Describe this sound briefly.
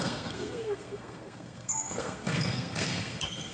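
Basketball game on an indoor hardwood court: the ball bouncing, short high sneaker squeaks, and players and spectators calling out.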